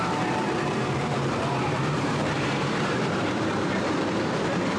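A large pack of F1 stock cars racing through a bend together, their V8 engines blending into one loud, steady roar of many engines at once.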